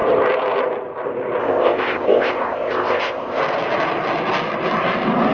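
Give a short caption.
Eurofighter Typhoon's twin jet engines running loud through a display pass: a dense jet noise whose pitch sweeps as the aircraft moves.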